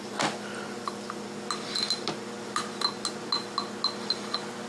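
Plastic baby spoon clinking against a small glass baby-food jar as a toddler scoops out puree: one louder knock about half a second in, then a string of light, quick clinks.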